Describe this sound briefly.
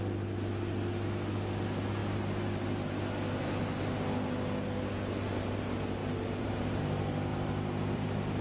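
The B-17 Flying Fortress's four Wright R-1820 Cyclone radial engines running steadily, heard from inside the fuselage as a loud, unbroken low drone. Its several tones shift slightly in pitch against one another now and then.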